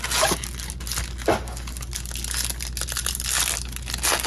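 Trading-card pack wrappers being handled and torn open, a steady crinkling rustle with a few sharper crackles.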